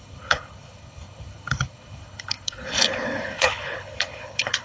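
Small screwdriver working a screw out of the plastic base of a die-cast model truck: a scatter of faint clicks and a brief scrape, with one sharper click about three and a half seconds in.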